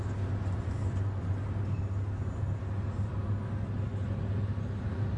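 Steady road and engine noise inside a moving car's cabin, a constant low drone.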